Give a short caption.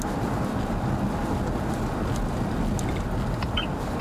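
Steady low rumble of a vehicle driving on a snowy highway: tyre and engine noise heard from inside the cabin.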